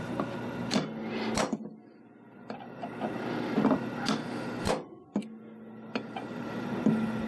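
Hammer striking a steel punch held on a wire rope ferrule sleeve, crimping dimples into the sleeve to lock it on the cable. About six sharp metallic strikes, unevenly spaced, some in quick pairs.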